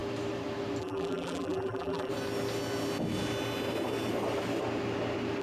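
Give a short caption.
Philips ultrasound scanner humming steadily.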